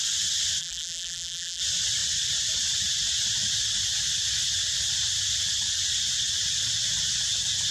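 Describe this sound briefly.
Loud, steady chorus of insects, a shrill, unbroken drone that does not change for the whole stretch.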